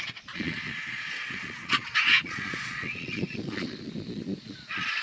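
Vultures squabbling at a carcass: a dense chatter of harsh calls, with a louder brief burst about halfway through.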